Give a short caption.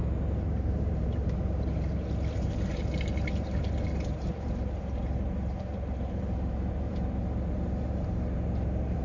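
Water trickling and pouring in a portable twin-tub washer as wet, rinsed laundry is handled, over a steady low machine hum.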